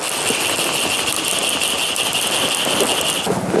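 Fly reel's drag screaming steadily as a hooked Atlantic salmon runs and pulls line off, stopping suddenly about three and a half seconds in; it sounds like a heavy fish.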